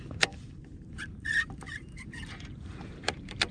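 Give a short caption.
Scattered light clicks, knocks and scrapes of fishing tackle handled in a kayak over a low steady rumble.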